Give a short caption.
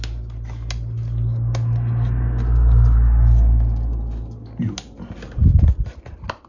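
Handling noise from a Nikon S rangefinder camera as the locking keys on its base plate are turned to release the back.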